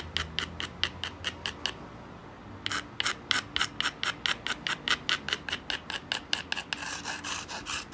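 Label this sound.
stone abrader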